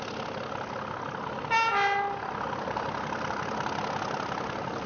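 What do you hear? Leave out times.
A convoy of British Rail diesel locomotives approaching, their engines growing steadily louder as they near.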